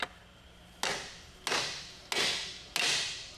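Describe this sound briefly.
Hammer blows on a piston in a seized Audi 3.0T supercharged V6 block.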